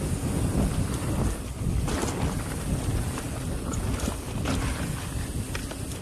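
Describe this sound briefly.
Wind buffeting the microphone and tyre roar from a mountain bike rolling fast down a dirt trail, a steady low rumble broken by a few sharp clicks and rattles from the bike.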